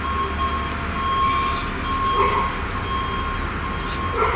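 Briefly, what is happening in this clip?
A dog barking repeatedly, in separate single barks, over a steady low hum.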